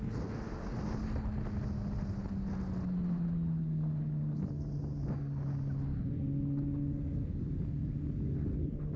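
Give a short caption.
Sport motorcycle engine running while riding.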